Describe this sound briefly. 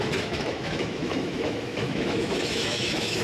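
JR West 227-series electric trains running on the tracks: a steady rumble of wheels on rail with rapid clicking over the joints and a steady motor hum.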